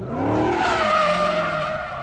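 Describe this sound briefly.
A car spinning in circles with its tires squealing continuously.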